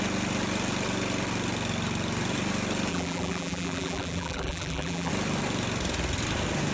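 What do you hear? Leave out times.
A 10 HP Tecumseh single-cylinder engine on a snowblower runs while its carburetor is adjusted with a screwdriver.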